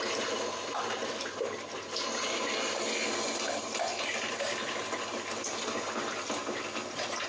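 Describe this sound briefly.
Metal spoon scraping tomato paste out of a tin can and tapping against the rim of a steel pot, making many short clinks and scrapes.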